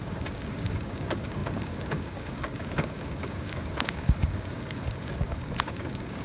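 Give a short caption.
Steady rain falling, with many scattered louder drops ticking on a hard surface.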